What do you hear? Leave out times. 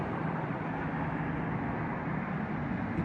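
Steady outdoor engine and traffic noise: an even rumble with a faint low hum and no distinct events.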